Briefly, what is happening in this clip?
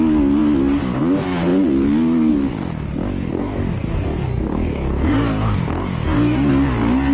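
Kawasaki dirt bike engine heard on board, revving up and falling back again and again as it is ridden along a trail, with wind noise.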